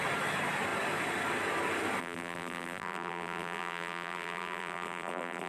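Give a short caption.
Steady machine hum like a running motor.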